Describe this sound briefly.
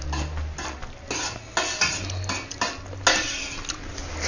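Fingers mixing rice with nettle soup on a metal plate: wet squishing and scraping with many small irregular clicks against the plate, over a steady low hum.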